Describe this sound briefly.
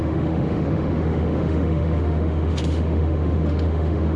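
Steady cabin drone of an Airbus A319 in its climb-out, its IAE V2522-A5 turbofan engine just outside the window running evenly with a deep hum and a few steady tones.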